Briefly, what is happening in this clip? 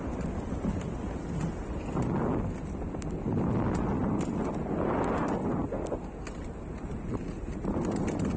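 Steady rush of wind on the microphone and tyre noise from an electric bike being ridden, with several louder gusts in the first part.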